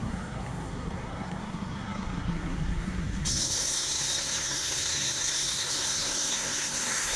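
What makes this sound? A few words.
stucco gun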